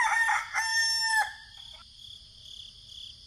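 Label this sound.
rooster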